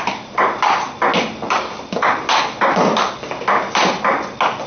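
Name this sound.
table tennis ball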